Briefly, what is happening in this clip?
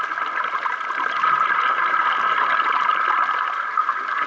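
Scuba diver's regulator breathing heard underwater.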